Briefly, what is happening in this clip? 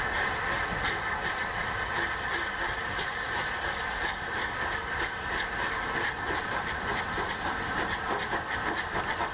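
Two steam locomotives double-heading a train, working hard as they approach.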